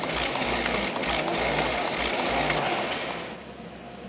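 Morgana DigiFold Pro creaser-folder faintly running as it feeds sheets: a steady whir with light ticks. It fades away about three and a half seconds in.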